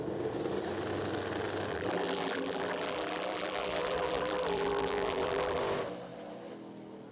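Two no-prep drag cars' engines held on the line, then launching together at full throttle about one and a half seconds in and pulling hard down the strip, the pitch stepping through the run. The sound drops away sharply about five and a half seconds in, leaving the engines fainter and farther off.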